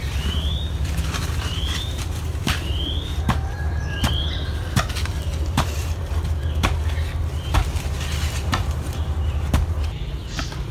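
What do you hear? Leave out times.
Hand tools, a hoe and a wooden tamper, striking packed soil.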